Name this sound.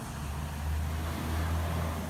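vehicle engine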